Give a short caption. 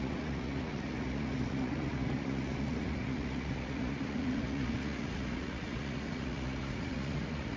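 Bus station traffic: bus engines running with a steady low hum over wet-road noise.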